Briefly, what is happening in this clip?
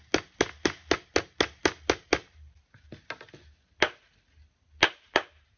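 Hammer knocking on the wooden handle and fittings of a coconut-midrib broom as the bundle is fixed on.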